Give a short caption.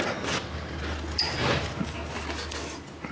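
Hand-tool work in a car's engine bay: a steel socket and extension clinking and scraping against bolts and brackets as it is worked onto the serpentine belt tensioner's mounting bolt, with rubbing and rustling of hands and sleeves. The clinks come at uneven intervals, a couple of them sharp enough to ring briefly.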